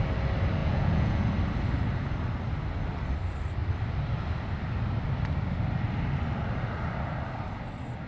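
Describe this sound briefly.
Four jet engines of a Boeing 747-400F freighter at takeoff thrust during its takeoff roll.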